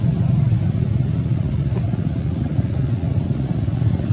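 Steady low rumble of an idling engine, unchanging throughout.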